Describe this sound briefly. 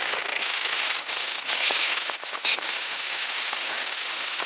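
Hand-sanding a car body's curved fender with a sandpaper block.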